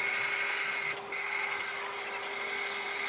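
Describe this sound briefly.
A string of short workshop sound clips with abrupt cuts between them: power tools cutting and shaping wood.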